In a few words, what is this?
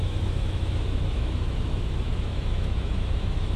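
light aircraft engine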